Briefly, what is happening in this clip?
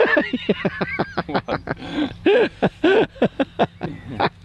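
Several men laughing, in rapid short bursts.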